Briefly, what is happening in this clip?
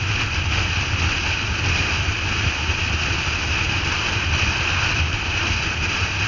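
Steady wind rush over the microphone of a motorcycle at highway speed, over a constant low rumble of the bike and road.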